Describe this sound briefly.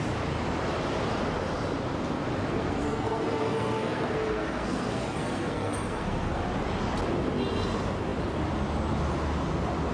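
Steady street traffic noise around a city bus standing at a stop, with its engine running and passengers boarding.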